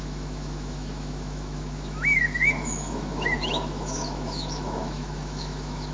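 Songbird calls: a short rising, wavering whistle about two seconds in, followed by a few thin, higher notes, over a steady low hum.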